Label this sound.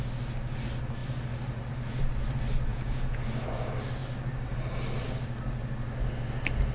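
breathing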